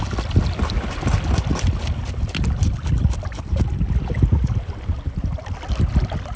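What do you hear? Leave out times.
Wind buffeting the microphone over splashing sea water, a steady rumbling rush with irregular crackles.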